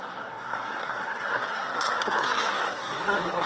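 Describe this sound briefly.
Old wreck-race cars driving hard on a loose dirt and gravel track: engine noise mixed with a dense rush of tyres on gravel, with a few sharp knocks.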